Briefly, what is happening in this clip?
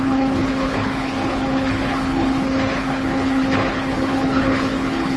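Single facer corrugated board production line running with its stacker: a steady machine hum carrying one strong constant tone, with a few light knocks scattered through.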